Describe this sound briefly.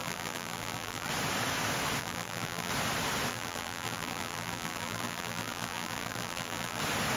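Rushing water: a steady, dense hiss that does not change.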